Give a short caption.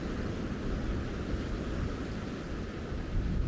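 Surf breaking on a sandy beach, with wind buffeting the microphone.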